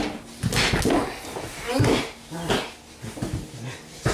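Two people scuffling on a hard floor: a run of sudden thuds and bumps from bodies hitting and sliding on it, the loudest about two seconds in, mixed with grunts and shouts.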